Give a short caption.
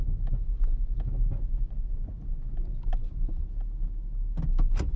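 Truck driving on a dirt road, heard from inside the cab.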